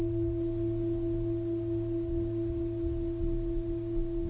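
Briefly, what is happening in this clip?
A faint singing bowl tone held steady and slowly dying away, with fainter overtones above it and a low hum beneath.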